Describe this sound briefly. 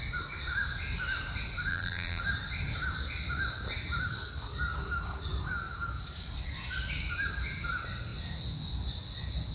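Forest ambience.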